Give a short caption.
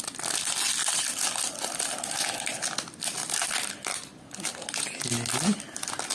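Foil wrapper of a Pokémon TCG booster pack being torn open and crinkled by hand: a dense, uneven run of sharp crinkles and rips as the cards are worked out of the pack.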